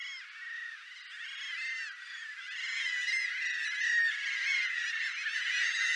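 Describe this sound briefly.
Grey gulls calling in a flock: many short calls that rise and fall in pitch, overlapping.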